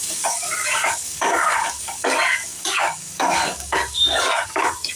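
A metal spoon scraping round a metal frying pan in quick strokes, about two a second, stirring grated ginger and green chilli as they fry gently in oil on a low flame, with a faint sizzle underneath.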